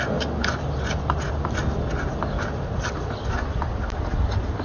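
Small, irregular clicks and rubbing of power and transducer cables and their plastic plugs being handled and pushed into the back of a Garmin ECHOMAP fish finder head unit, over a low steady rumble.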